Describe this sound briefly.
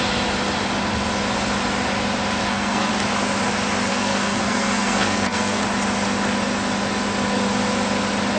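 Large 400-tonne mobile crane's diesel engine running steadily under load as it lifts a bridge girder, a constant droning hum.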